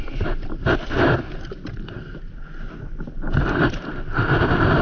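Scraping and rustling of gear being handled on an inflatable paddleboard, in a few irregular bursts. A steadier rush of wind and water noise builds near the end.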